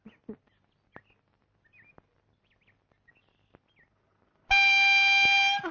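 A vehicle horn sounds one steady blast of just over a second, near the end. Before it, faint bird chirps.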